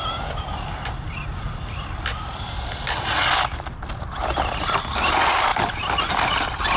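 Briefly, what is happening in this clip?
Electric 1:16 scale RC monster truck driving, its motor and drivetrain rising and falling in repeated throttle surges as its tyres run over dirt and pavement.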